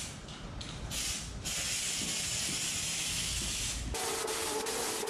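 Aerosol can of spray contact adhesive spraying onto plywood: two short bursts, then a long steady hiss. About three and a half seconds in, the spray changes to a thinner hiss carrying a faint steady tone.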